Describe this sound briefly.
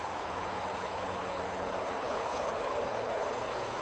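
A steady rushing noise with no clear pitch.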